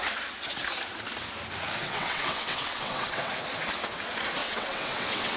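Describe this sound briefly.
Loud, steady rushing noise on a camcorder's built-in microphone.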